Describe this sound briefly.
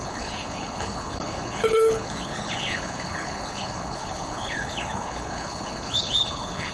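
Outdoor ambience: insects buzzing steadily with two high, even tones, and birds chirping now and then.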